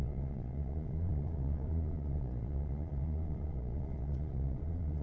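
Steady low rumble of a car driving slowly along a city street, engine and tyre noise, with a faint steady high tone above it.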